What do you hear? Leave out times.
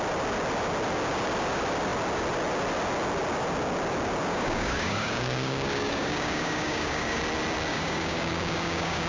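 A small aircraft's engine heard from on board under heavy wind rush.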